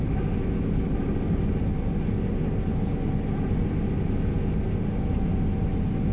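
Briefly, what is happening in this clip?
New Holland CR 5.85 combine harvester running steadily under load while harvesting, heard from inside the cab: a dense, even low drone of engine and threshing machinery with a faint steady whine above it.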